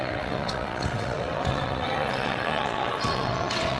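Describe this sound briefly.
Basketball game sounds in a gym: players' and spectators' voices calling out, with a basketball bouncing on the hardwood court and scattered sharp knocks.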